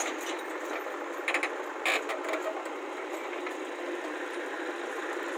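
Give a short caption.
JCB backhoe loader working, its diesel engine running steadily as the rear arm digs soil and swings to dump it into a tractor trolley. A few sharp metallic clanks and rattles from the bucket and arm stand out over the engine.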